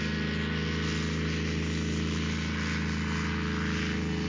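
A microlight trike's engine and pusher propeller running steadily at high power during its takeoff roll across grass, a constant buzzing drone.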